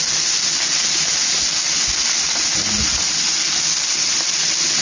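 Minced-beef smash burger patties sizzling on a hot flat-top griddle: a steady, high frying hiss.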